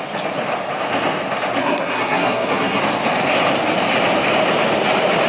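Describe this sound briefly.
Meitetsu electric train running past, its wheels clattering over the rail joints.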